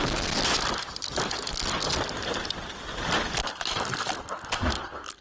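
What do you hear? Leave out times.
Car dashcam audio: steady road and engine noise with scattered clicks and rattles.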